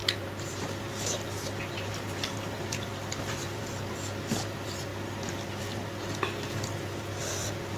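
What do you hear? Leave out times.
Close-up eating sounds of fish curry: soft wet chewing and lip smacks with scattered small clicks, over a steady low hum.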